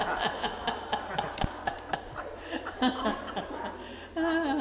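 People laughing and chuckling at a joke's punchline, with rapid pulsed laughs in the first couple of seconds giving way to scattered chuckles. A single sharp knock sounds about one and a half seconds in.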